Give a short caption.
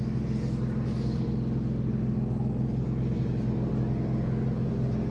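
A steady low mechanical hum made of several fixed tones.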